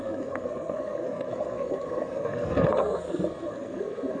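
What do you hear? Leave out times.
Underwater sound.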